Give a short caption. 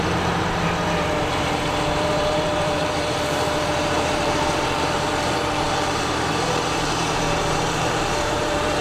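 Liebherr R954 crawler excavator's diesel engine running steadily under load as the machine tracks slowly forward onto a low-loader trailer.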